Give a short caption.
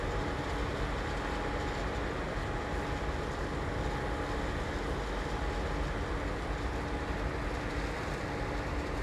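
Heavy industrial machinery running with a steady drone and a constant hum.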